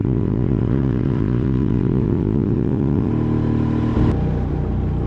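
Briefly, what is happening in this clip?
Small outboard motor running steadily at speed, pushing the boat through the water.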